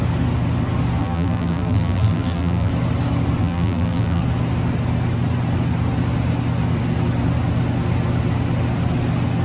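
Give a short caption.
Steady low machine hum.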